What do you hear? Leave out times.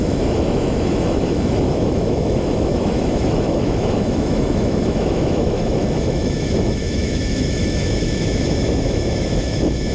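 Wind rushing over the microphone of a camera riding a zipline, with a thin whine from the trolley's pulleys running along the steel cable.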